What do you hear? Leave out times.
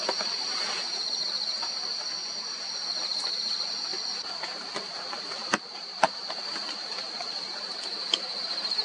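Steady, high-pitched drone of tropical forest insects, swelling and pulsing in places.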